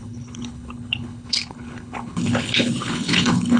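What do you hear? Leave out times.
Makgeolli being poured from a plastic bottle into a metal bowl: liquid splashing and dripping.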